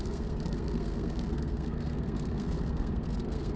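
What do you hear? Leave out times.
Steady in-cabin drive noise of a 2018 Ford Mustang GT at highway speed: a low, even engine drone from its 5.0 L V8 under tyre hiss on the wet road, with light rain on the windshield.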